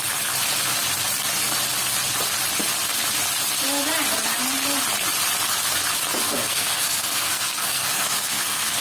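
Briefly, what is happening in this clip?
Pork belly cubes sizzling in a hot metal wok, a steady hiss.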